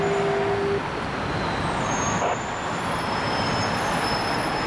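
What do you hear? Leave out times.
Fire truck engine running with road traffic noise, a steady rushing sound, as the apparatus pulls out and others approach.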